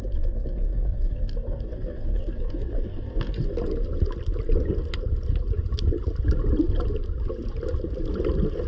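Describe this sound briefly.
Muffled underwater sound picked up by a submerged camera.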